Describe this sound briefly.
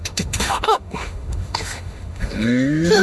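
A baby's voice: a few short babbling sounds.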